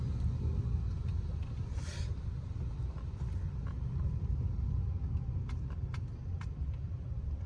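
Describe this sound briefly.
Fiat 500 engine and road noise heard from inside the cabin.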